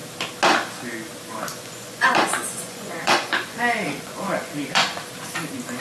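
Four sharp wooden knocks and clacks, spaced about a second or two apart, as a baby bangs on a wooden activity cube with a bead maze. Faint voice sounds come between the knocks.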